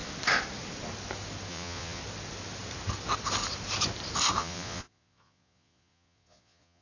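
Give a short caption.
Scattered sharp clicks and taps over a steady hiss.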